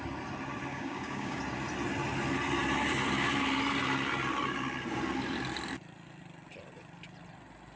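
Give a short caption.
Decorated diesel trucks passing along a road.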